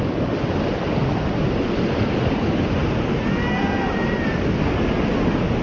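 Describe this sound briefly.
River rapids rushing steadily: loud whitewater churning right beside a raft.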